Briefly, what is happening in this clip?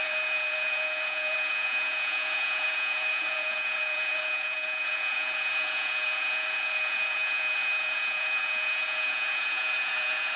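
CNC router's 0.75 kW spindle running with a 2 mm end mill cutting aluminium angle: a steady, loud whine and hiss.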